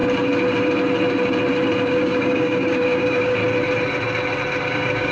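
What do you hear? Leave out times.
Metal lathe running in back gear, its gear train giving a loud, steady whine.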